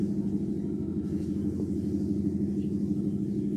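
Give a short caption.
A steady low hum with a few held tones, from an unseen source, runs throughout. Faint, scattered rasps come from wool yarn being drawn through jute sacking with a needle.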